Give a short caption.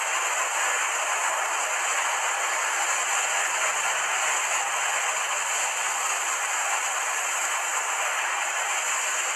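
A steady, even hiss with no separate knocks or splashes and no change in loudness.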